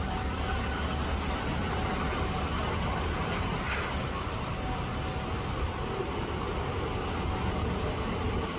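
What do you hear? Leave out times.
Electric KRL commuter train approaching and pulling into the station, its motor whine falling in pitch as it slows and brakes.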